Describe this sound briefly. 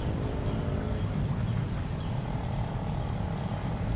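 Crickets chirping: a faint, high trill in repeated short bursts with brief gaps between them.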